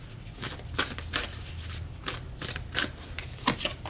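Oracle cards being shuffled and handled: an irregular run of quick flicks and taps.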